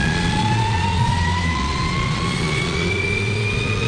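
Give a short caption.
Harrop-supercharged 454 Chevy big-block V8 making a pull on an engine dyno. It climbs steadily in revs under load with a high whine rising alongside.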